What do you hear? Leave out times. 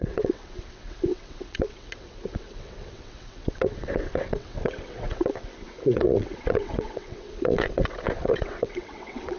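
Water gurgling and sloshing, heard muffled through a camera held underwater, with many scattered sharp clicks and knocks.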